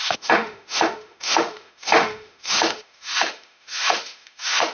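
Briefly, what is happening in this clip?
Kitchen knife cutting through a cabbage on a wooden cutting board: crunchy slicing and tearing of the leaves.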